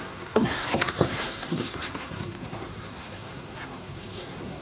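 Horse's hooves knocking and scuffing as it pulls back sharply from the horse float: a quick cluster of sharp knocks in the first two seconds, then lighter shuffling.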